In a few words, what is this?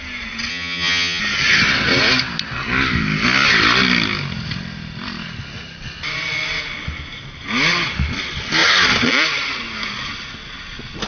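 dirt bike engine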